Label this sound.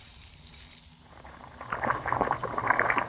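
boiling pot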